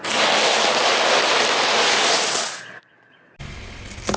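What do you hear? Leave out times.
A car tyre rolling over and crushing candy packets and crunchy snacks.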